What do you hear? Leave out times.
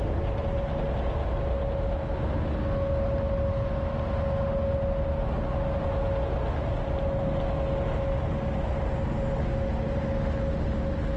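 Steady vehicle road noise at a constant cruising speed: a low rumble with a steady hum from the tyres and engine.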